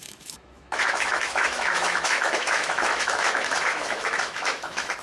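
Crowd applause, a dense patter of many hands clapping, starting abruptly about a second in and lasting about four seconds before dying away near the end.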